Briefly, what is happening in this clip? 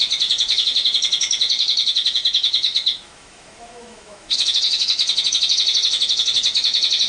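Lovebird giving its long 'ngekek' chatter: a very rapid, unbroken trill of high notes, in four bouts with short pauses between.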